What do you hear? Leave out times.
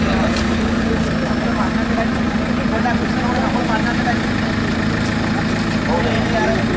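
Diesel engine of a backhoe loader running steadily, with the voices of a crowd talking over it.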